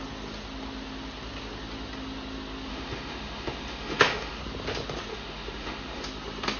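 Yellow plastic top rail being pressed onto a Hive IQ poly hive end panel: one sharp plastic click a little past halfway, with a few lighter taps and clicks, over a steady low hum.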